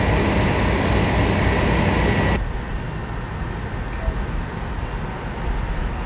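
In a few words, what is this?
fire truck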